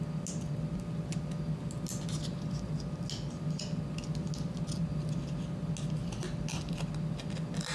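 Thin aluminium foil wrapper crinkling and tearing in irregular sharp crackles as it is peeled off a chocolate coin, the loudest crackle near the end.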